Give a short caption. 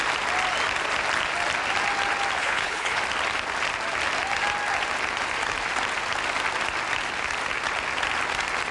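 Concert audience applauding, with scattered cheers, as a tune ends.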